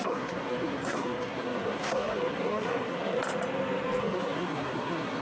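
Chinese cleaver chopping on a plastic cutting board: four sharp knocks roughly a second apart, over a steady background hum.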